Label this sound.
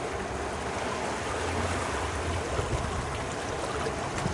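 sea waves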